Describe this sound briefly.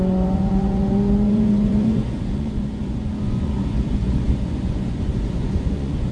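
A car engine heard from inside the cabin at track speed, over a steady low rumble of road and tyre noise.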